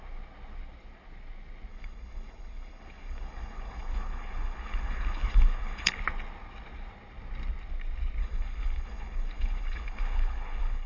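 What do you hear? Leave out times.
Mountain bike ridden fast downhill: tyres rolling and skidding over dirt and gravel with wind rumbling on the microphone, and the bike rattling over bumps.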